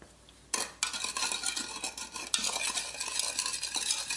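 A plastic spoon stirring sugar into milk in a plastic measuring cup: fast, continuous scraping and clicking of the spoon against the cup's sides, starting just under a second in.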